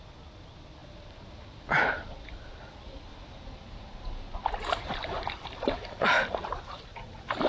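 A hooked carp splashing and thrashing in the water during the fight: a sharp splash about two seconds in, then a stretch of irregular splashing and rustling with another strong splash a little after six seconds.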